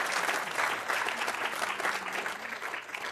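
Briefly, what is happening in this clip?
Audience applauding.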